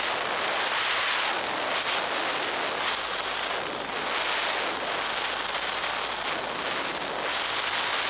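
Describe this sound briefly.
Steady rushing wind buffeting the microphone of a camera carried aloft in flight, with a faint low steady hum underneath.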